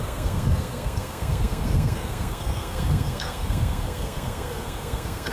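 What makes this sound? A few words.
wind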